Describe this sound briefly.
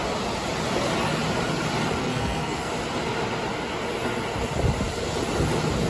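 Keihan 3000 series electric limited express passing through a station at speed, close by: a steady rush and rumble of wheels on rails and moving air.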